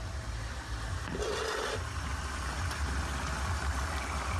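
Steady low rumble of a lit gas stove burner under a pan of simmering adobo sauce, with a faint hiss on top. A short rushing noise comes about one and a half seconds in.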